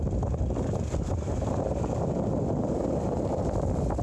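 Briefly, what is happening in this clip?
Wind buffeting the microphone while riding along a road: a steady, dense low rumble.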